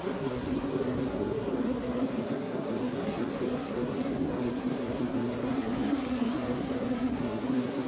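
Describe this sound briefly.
Whale-watching cruise boat's engine running steadily under way, an even low hum, under a steady rush of wind and water.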